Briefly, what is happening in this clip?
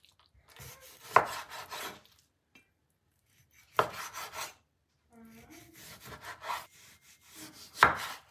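A cleaver slicing through raw chicken breast on a wooden cutting board. Scraping, sawing strokes through the meat come in separate bursts, and four of the cuts end in a sharp knock of the blade on the board.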